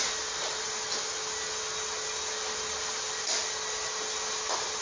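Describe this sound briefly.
Small electric motor and gear train of a Meccano model crawler tractor running with a steady whine, with about a dozen sharp metal clicks scattered through it as its gear levers are worked.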